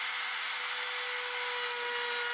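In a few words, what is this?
router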